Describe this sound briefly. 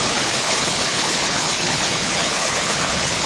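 Heavy rain pouring down onto a flooded street, an unbroken rushing hiss of falling and running water.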